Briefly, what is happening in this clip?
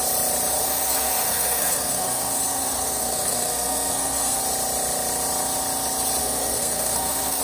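Wilmont belt grinder running steadily on its single-speed motor, the belt whirring over the wheels of a waterfall platen while a knife blade is held against it. The sound swells briefly a few times, as the blade is pressed in to grind out vertical lines.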